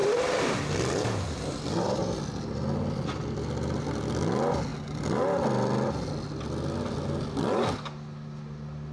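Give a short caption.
Sauber Mercedes C9's turbocharged 5.0-litre V8 idling with a steady low note and blipped repeatedly in short revs that rise and fall.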